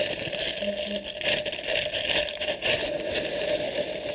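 Dry cereal being poured from its box into a bowl: a continuous noisy rattle of small pieces, with the box and bag rustling.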